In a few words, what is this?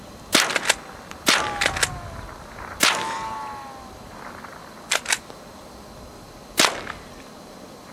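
rifle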